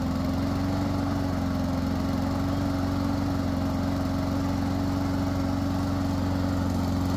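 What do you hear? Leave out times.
Honda GCV160 single-cylinder overhead-cam engine on a Troy-Bilt TB130 push mower, running steadily at a fixed speed just after being pull-started.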